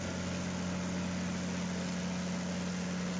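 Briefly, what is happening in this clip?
Cummins NT855-G6 inline-six turbocharged diesel engine of a 275 kW generator set running steadily at a constant speed, with no muffler fitted.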